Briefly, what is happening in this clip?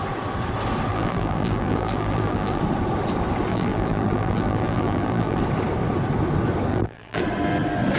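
Sawmill machinery running steadily, an overhead hoist handling heavy timber beams. It gives a continuous mechanical drone with whining tones that shift in pitch, metallic squeals and a few sharp knocks.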